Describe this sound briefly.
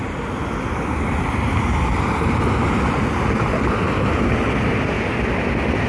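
Road traffic passing.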